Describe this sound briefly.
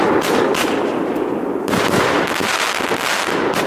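Firework battery (cake) firing its shots one after another.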